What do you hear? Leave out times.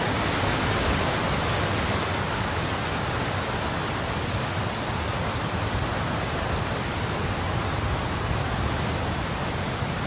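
Steady snowstorm wind.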